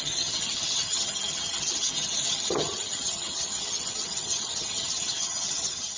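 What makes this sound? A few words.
glass bowl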